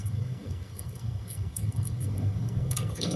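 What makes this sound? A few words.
scissors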